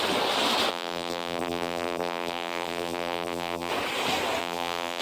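Steady wash of sea surf breaking against a rocky shoreline, with some wind.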